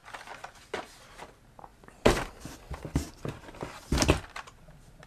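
Cardboard case and blister-carded die-cast cars being handled: scattered rustling and scraping with small knocks, and two louder thuds about two and four seconds in.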